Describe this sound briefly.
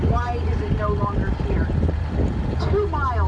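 Tour boat's engine running with a steady low hum, while a guide talks continuously over it.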